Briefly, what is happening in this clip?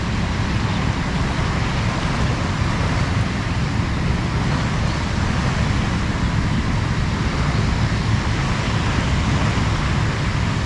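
Steady low rumble of wind buffeting the camera microphone, over the light wash of shallow surf water.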